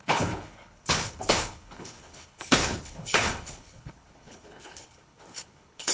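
Steel parts of a tripod tattoo arm rest clanking and rattling as the post is fitted into the stand: a series of sharp metal knocks in the first half, a quiet pause, then another quick cluster near the end.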